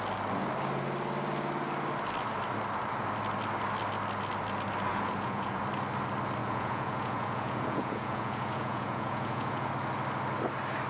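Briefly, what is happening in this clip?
A 1971 Plymouth Satellite's 360 V8, heard from inside the cabin, pulling away from a stop.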